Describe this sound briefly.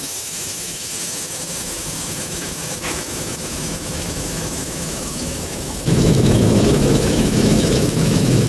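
Salmon fillets sizzling as they fry in oil on a hot cast-iron grill pan, a steady loud hiss throughout.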